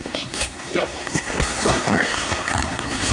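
A few sharp knocks and rustling from handling, mixed with brief speech.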